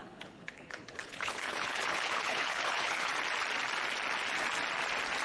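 Crowd applauding: a few scattered claps at first, swelling into steady, dense applause after about a second and a half.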